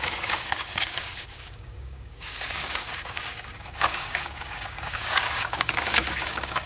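Old paper pages rustling and crinkling as a roll of antique book pages is unrolled and handled, with a short lull about one and a half seconds in.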